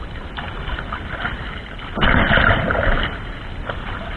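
Open-water swimmer in a wetsuit swimming front crawl, arm strokes splashing through lake water in irregular surges; the loudest splashing comes about two seconds in.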